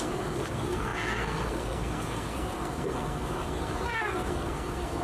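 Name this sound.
cat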